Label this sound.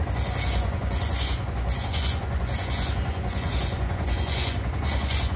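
hand saw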